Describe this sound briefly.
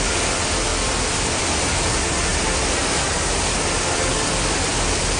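Steady loud rush of wind buffeting the microphone on a moving boat over choppy water, a hiss with a low rumble underneath.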